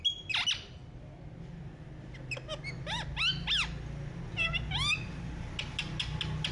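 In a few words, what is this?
parakeet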